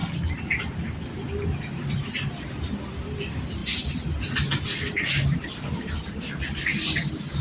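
Cats crunching dry kibble: short, irregular crunches over a steady high-pitched whine.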